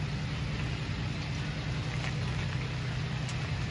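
Pickup truck engine running steadily at low speed while towing a canoe trailer, a low even hum over outdoor background noise.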